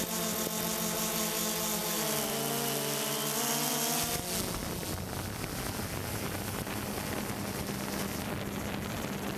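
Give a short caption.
Multirotor drone's propellers whirring steadily with wind noise on the microphone.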